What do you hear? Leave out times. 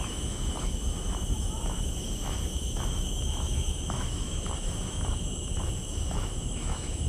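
A steady chorus of insects, several shrill high tones held unbroken, over regular footsteps on a wooden boardwalk, with a steady low rumble underneath.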